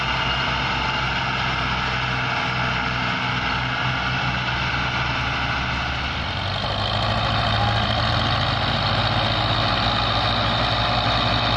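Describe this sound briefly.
Diesel tractor engines of a Belarus 510 and a Massey Ferguson 260 running steadily under load, pulling a fully loaded trolley across soft ground.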